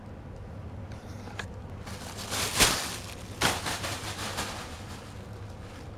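Thin plastic shopping bag crinkling and rustling as a kitten bats and paws at it, in a run of loud crackly rustles about halfway through, then quieter.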